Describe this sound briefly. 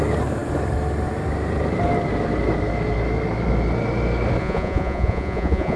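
Honda Transalp motorcycle engine running steadily under way on a rough, water-rutted dirt track, with tyre and road noise.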